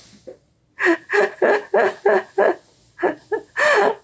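A person laughing: a quick run of short 'ha-ha-ha' bursts, about three a second, then a few more after a brief pause.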